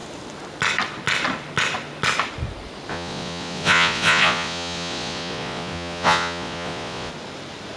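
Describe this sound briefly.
Paintball markers firing in short bursts of quick pops, with pauses between volleys and a few single shots.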